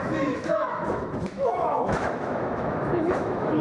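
A single loud thud about two seconds in: a wrestler's body hitting the wrestling ring mat after a rolling elbow strike, with voices shouting around it.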